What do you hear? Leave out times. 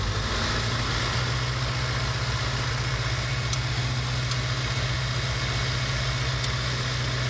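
Light aircraft's piston engine and propeller running steadily at low power, heard from inside the cockpit.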